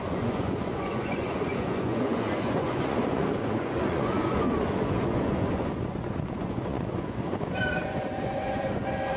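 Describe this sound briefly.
Steam-hauled passenger train running, heard from a coach window behind a 4-8-2 steam locomotive: a steady rumble of wheels on the rails with wind.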